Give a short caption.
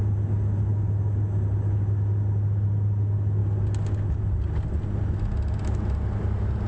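Turboprop airliner heard from the cabin as it touches down and rolls along the runway: a loud, steady propeller drone with a low rumble.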